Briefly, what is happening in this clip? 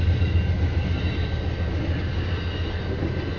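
Amtrak P42DC diesel locomotive sounding its horn at a grade crossing.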